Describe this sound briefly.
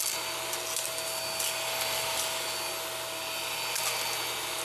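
Hart vacuum cleaner running with a steady whine while its brush roll sucks up confetti from carpet.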